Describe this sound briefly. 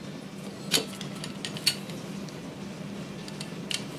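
Metal clinks and knocks from a small cast-metal railroad truck for a 5-inch gauge ride-on railway as it is handled and turned over, its wheelsets, bolster and side frames shifting and knocking while their movement and bearings are checked.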